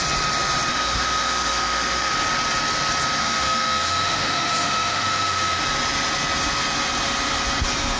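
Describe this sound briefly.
Makita 4-inch angle grinder running under load with a MaxVac dust shroud and vacuum extraction, grinding out the mortar joints of brickwork for repointing. The sound is a steady high whine over a rough grinding and suction noise.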